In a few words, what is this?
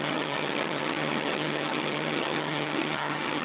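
TIG welding arc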